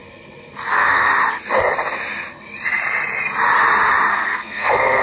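A diver's breathing heard over the helmet communications line: about five loud hissing breaths, roughly one a second, through the diving helmet's breathing valve.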